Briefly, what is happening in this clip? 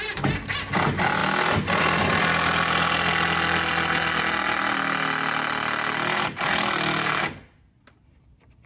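Cordless impact driver driving a long screw into a wood framing board.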